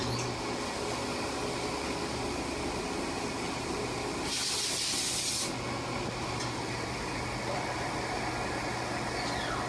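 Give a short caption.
Haas VF-2 vertical machining center with a steady low hum.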